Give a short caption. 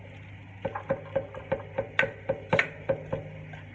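Slotted metal spatula scraping and clinking against a metal pan while stirring and tossing fried rice with mixed vegetables.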